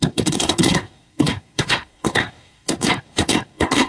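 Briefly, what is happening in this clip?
Small magnetic balls clicking as they snap onto one another, one sharp click after another at an irregular pace. A few longer rattling stretches.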